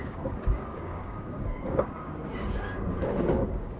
Le Port, Cassis, France - Moored boats
This was taken on a floating jetty. At the time there were a lot of tourists so the harbour was very busy and noisy, and there was nowhere to sit. I sat on the floating jetty where the sounds of the boats hitting and scraping against each other and their moorings blocked out most of the other sounds.
Recorded with ZOOM H1, end of the recording was cut due to noise from the wind.